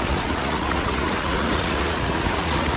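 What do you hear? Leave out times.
Steady rushing of river water, an even hiss and rumble with no break.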